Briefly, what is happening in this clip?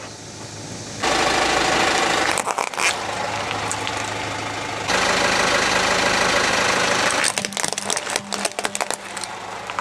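A car's engine idling while its tyre rolls over plastic toys, with bursts of cracking and crunching plastic as they break.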